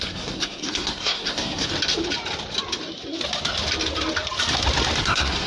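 Flock of domestic pigeons cooing softly while feeding, with many quick sharp taps of beaks pecking rice off the ground and a metal tray. A low rumble and a single knock come near the end.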